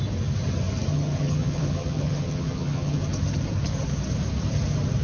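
Steady low background rumble, with a few faint ticks about half a second in and again around the middle.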